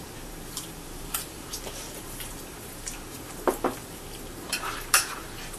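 Metal spoons scraping and clinking in bowls of grits and oatmeal: a few scattered clinks, the loudest just before three and a half seconds in, over a faint low hum.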